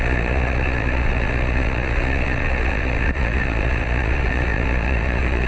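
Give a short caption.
Steady, loud rumble of a Tamar-class lifeboat's diesel engines running under way, mixed with the rush of churning wake water at the open stern.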